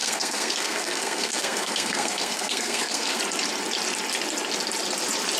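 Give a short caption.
Hot oil sizzling steadily with many small crackles and pops as batter-coated chicken lollipops deep-fry in a wok.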